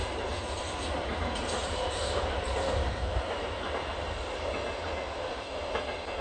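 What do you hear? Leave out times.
Belgian SNCB M7 double-deck electric train passing close by.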